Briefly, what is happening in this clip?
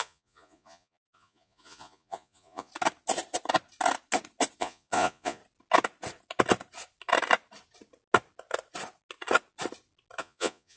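Scissors snipping paper, trimming the excess along the edge of a lid.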